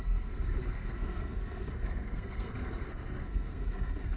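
A motorcycle riding along a road: engine and wind noise make a steady low din, muffled by the waterproof camera housing.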